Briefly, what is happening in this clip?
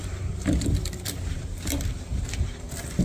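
Wind rumbling on a phone microphone outdoors, with scattered light clicks and knocks.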